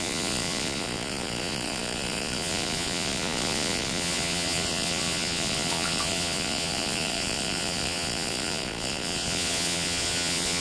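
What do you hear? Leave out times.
Steady mechanical din of a factory hall's machinery.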